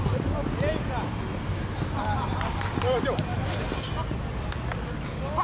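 Footballers shouting short calls to each other during play, with a few sharp knocks of the ball being kicked.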